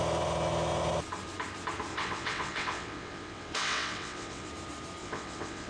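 Small power sander with a 3-inch abrasive pad running steadily, stopping abruptly just under a second in. Then a run of light clicks and rubbing, and one sharp metal clank that rings out.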